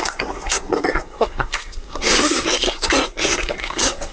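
A person chewing boiled lamb rib meat with the mouth open, close to the microphone: a rapid, irregular run of mouth clicks.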